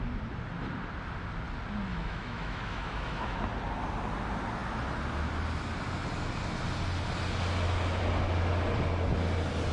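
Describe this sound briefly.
City street traffic.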